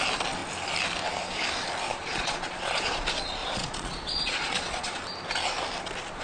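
Metal spoon stirring thick red iron-oxide clay slip (engobe) in a plastic bowl, with irregular small scrapes and clicks as it drags against the bowl.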